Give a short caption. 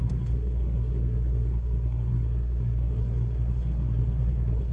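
A farm machine's diesel engine running steadily at constant speed, a deep, even drone, with a few light clicks over it.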